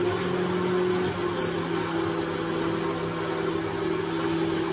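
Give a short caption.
Electric mixer grinder with a steel jar blending a mango shake: a few metal clinks as the jar and lid are set in place.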